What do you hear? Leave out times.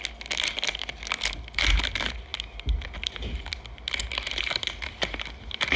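Plastic wrapper of a Topps Archives fat pack of baseball cards crinkling as the pack is shaken and handled.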